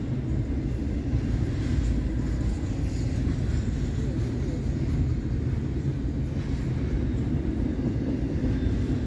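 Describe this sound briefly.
Double-stack intermodal well cars rolling past at close range: a steady, loud noise of steel wheels on rail, weighted low, with faint clicks from the wheels.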